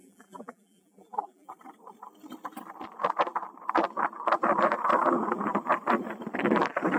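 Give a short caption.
Irregular crunching and clicking of an e-bike's tyres and frame rolling over a rough, cracked path.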